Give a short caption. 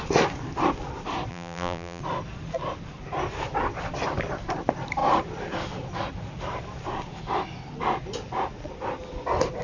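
Landseer dog panting rapidly and rhythmically, hard from tug-of-war play.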